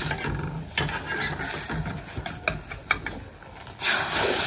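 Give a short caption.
Metal spatula scraping and tapping against a steel wok as an omelet is worked loose and flipped.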